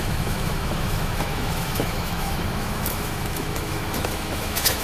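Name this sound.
car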